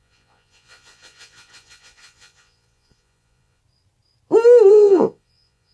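Eurasian eagle-owl giving one short two-part 'ugu' call, under a second long, its pitch dipping in the middle, about four seconds in. It is preceded by a few faint ticks.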